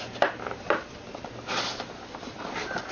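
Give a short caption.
Cardboard box being opened by hand.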